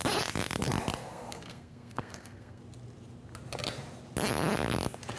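Nylon zip ties being pulled tight, their ratchet teeth clicking past the latch: a rattling run of clicks just after the start, then a quicker, louder zip about four seconds in.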